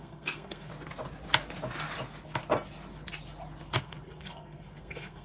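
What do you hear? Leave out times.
Eating at a table: quiet chewing and scattered short clicks and knocks of utensils against bowls and dishes.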